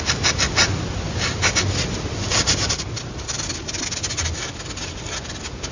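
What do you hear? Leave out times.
Abrasive scouring pad rubbed against the metal body of an outboard fuel injector to clean off dirt.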